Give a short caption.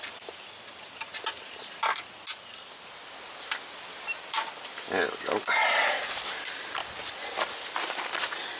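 Small metal clicks and clinks of hand tools on steel brake line fittings as a replacement line is fitted at the front wheel, scattered and irregular.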